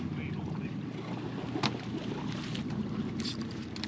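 Steady wind rumble on the microphone, with a few short clicks about two seconds in and again around three and a half seconds.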